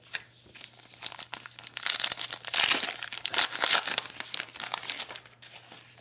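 A 2012 Topps Heritage baseball card pack's wrapper being torn open and crinkled by hand. It makes a dense crackle that builds about half a second in, is loudest through the middle and dies away before the end.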